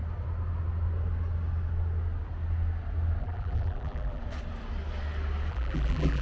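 Highway traffic: a steady low rumble of motor vehicles going by.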